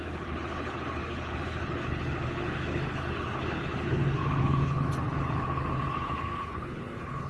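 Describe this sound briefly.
A small motorcycle engine running steadily close by.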